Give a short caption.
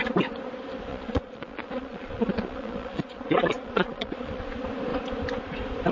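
Many honeybees buzzing in a steady hum around an open hive, with single bees sweeping loudly past close by several times, typical of a robbing frenzy. A few light knocks are heard.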